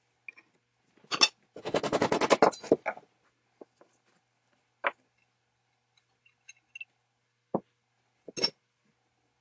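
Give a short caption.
Scattered knocks and clicks of the old split wooden crank handle being worked off its iron spindle and set down on a wooden workbench.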